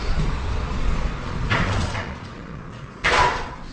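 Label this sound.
thud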